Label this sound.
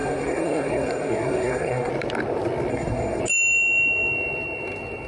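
bicycle bell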